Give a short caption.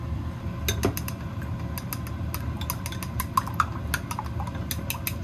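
A steady low rumble, like a running vehicle engine.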